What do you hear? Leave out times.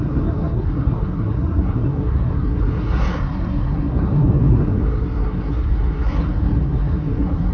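Steady low road rumble inside the cabin of a car driving at speed on an open road, with a few faint clicks here and there.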